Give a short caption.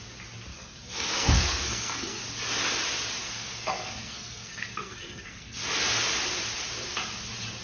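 Food frying in hot oil in a kadhai.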